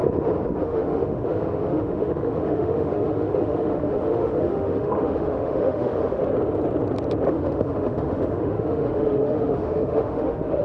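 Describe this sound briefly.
Steady rushing noise of riding a bicycle along a city street: wind and tyre noise.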